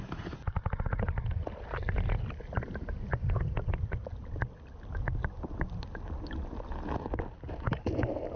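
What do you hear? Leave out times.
River water around a submerged GoPro camera and its microphone: muffled sloshing and rumbling.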